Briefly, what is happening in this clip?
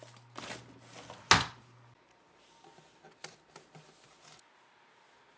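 A wooden desk drawer opened and rummaged: knocks and sliding, with a paperback book and papers shuffled about.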